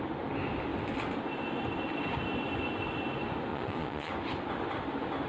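Steady low rumbling background noise, with a few light clicks about a second in and again around four seconds in.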